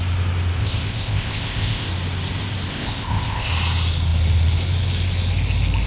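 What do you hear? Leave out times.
Outdoor birdsong.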